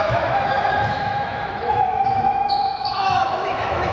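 A basketball bouncing on a hardwood gym floor among players' footfalls, echoing in a large indoor gym, with a long steady tone through the middle.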